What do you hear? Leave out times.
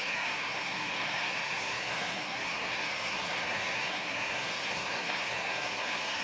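GE90 turbofan engines of a Boeing 777-300ER on final approach through touchdown: steady jet noise with a high whine.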